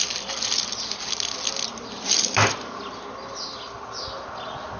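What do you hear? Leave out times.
Rustling from handling, in short bursts.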